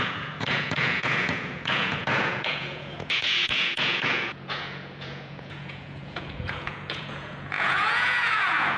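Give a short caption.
A soft-faced mallet knocks a quick series of times on frame-fixing screws in a UPVC window frame.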